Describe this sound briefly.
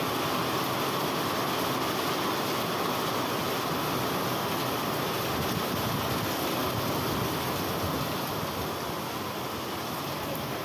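Heavy rain pouring steadily, splashing on wet concrete.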